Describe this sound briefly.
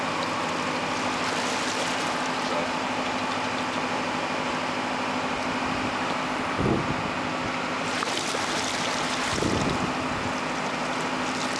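A boat's engine running steadily with a constant hum, under a wash of wind and sea noise.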